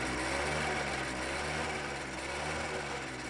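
TVS Champ moped's small two-stroke engine running steadily, its speed wavering slightly up and down, after its carburetor was cleaned and fixed to cure a no-start.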